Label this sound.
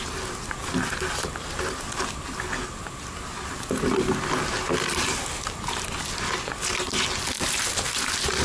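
paint roller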